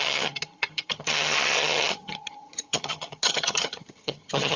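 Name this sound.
impact driver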